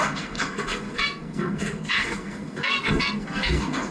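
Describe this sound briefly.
Zebra finch singing.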